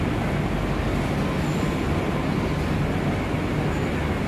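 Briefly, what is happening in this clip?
Steady railway station ambience: a continuous low hum under an even rushing noise, with no distinct events.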